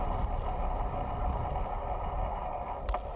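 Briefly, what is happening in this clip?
Wind and road noise on a bike-mounted action camera riding through city traffic, with motor vehicle engines running nearby.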